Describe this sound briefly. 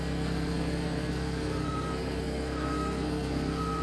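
Engine of a large hydraulic boat-moving trailer running steadily. A backup warning beeper sounds in scattered beeps.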